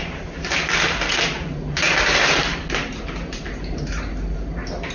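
Two short, crinkly rustling bursts from a chip bag being handled during snack eating, about a second apart, over a low steady hum.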